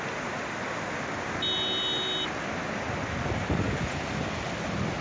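Fast, shallow mountain stream rushing over rocks and gravel: a loud, steady rush of water, with some wind rumble on the microphone. A brief high-pitched tone sounds for under a second, about one and a half seconds in.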